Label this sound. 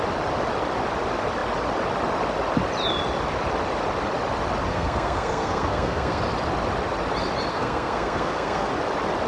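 wind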